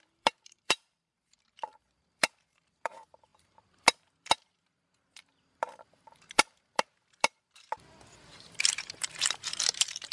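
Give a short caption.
Cleaver chopping chillies and garlic on a wooden board.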